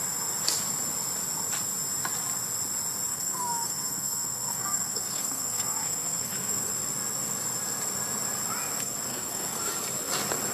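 Steady high-pitched drone of insects, with a few faint short chirps and light clicks now and then.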